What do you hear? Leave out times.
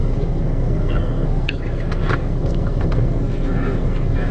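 Steady low rumble of a car idling, heard inside the cabin, with a few faint short clicks from someone eating a slider burger.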